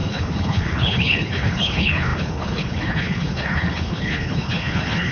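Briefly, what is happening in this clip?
Crows cawing at intervals over a steady low rumble.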